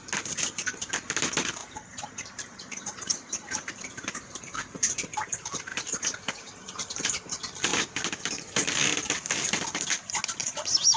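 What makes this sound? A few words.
clicks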